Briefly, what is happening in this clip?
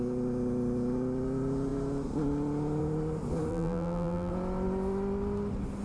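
Benelli TNT 600i inline-four engine with an IXIL aftermarket exhaust, running under way. Its pitch rises and falls several times as the throttle and gears change.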